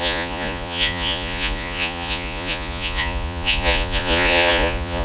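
Scattered light clicks and clinks of eating utensils against bowls at a meal, several with a brief ringing tone, and a short rustle about four seconds in.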